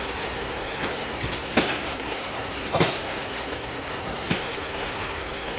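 Loaded coal hopper cars rolling past on the rails: a steady rumble of steel wheels on track, broken by a few sharp clacks at uneven intervals, the loudest about one and a half and two and a half seconds in.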